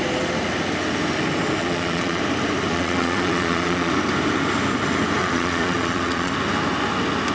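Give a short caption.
Ponsse Buffalo forwarder's diesel engine running steadily as the loaded machine drives over a forest track.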